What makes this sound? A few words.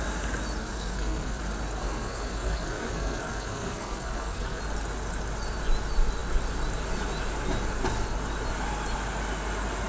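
outdoor ambience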